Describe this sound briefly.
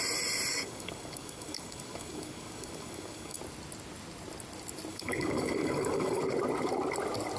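A scuba diver breathing through a regulator underwater.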